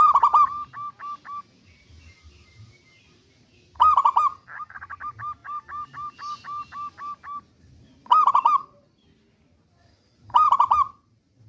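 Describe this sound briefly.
Zebra dove (perkutut) cooing with a big voice.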